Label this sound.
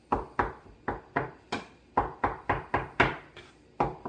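bench scraper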